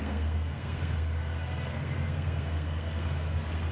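Engine of a Rocket Bunny wide-body first-generation Pontiac Firebird running at low revs as the car moves off slowly: a loud, deep, steady sound with a short dip in level about a second in.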